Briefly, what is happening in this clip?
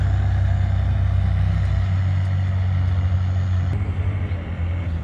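Off-road trial truck's engine running at low revs under load, its pitch stepping up and down as it crawls over dirt mounds.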